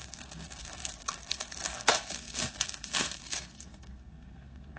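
Plastic cellophane wrap crinkling and tearing as it is pulled off a small cardboard box, with many sharp crackles. The crinkling dies down about four seconds in, leaving quieter handling of the box.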